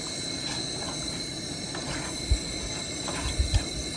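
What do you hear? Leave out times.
Two-burner camp stove burner hissing steadily under a pot of chicken stew, with a few sharp clinks of a spoon against the pot.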